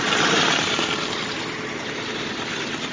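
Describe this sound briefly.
Pressure washer running steadily, driving a rotating flat surface cleaner that sprays water onto a concrete sidewalk, with a constant hiss of water on the slab.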